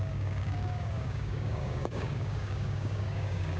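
Off-road race vehicle engines running with a steady, loud low rumble over crowd chatter, with two sharp knocks, about one and a half seconds in and again near the end.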